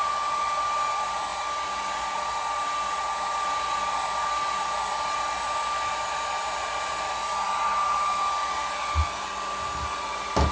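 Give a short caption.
Handheld hair dryer blowing steadily with a high motor whine, drying wet paint on a canvas.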